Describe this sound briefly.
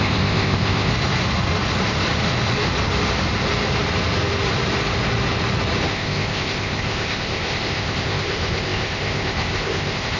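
Engine and road noise heard inside a moving vehicle's cab: a steady, loud low drone, its engine note holding even with no revving.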